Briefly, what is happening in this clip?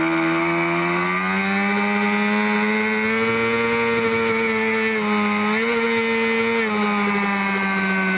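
Honda CBR600RR's inline-four engine at racing revs, heard from onboard with wind rush. The pitch rises and falls through the corners, and steps sharply several times at gear changes.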